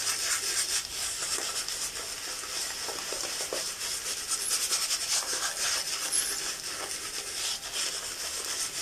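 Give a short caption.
Horsehair shaving brush face-lathering wool fat shaving soap on a week's beard growth, building the lather.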